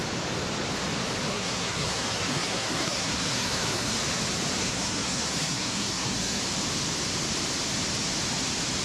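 Waterfall and stream rapids rushing steadily, a loud, even wash of water.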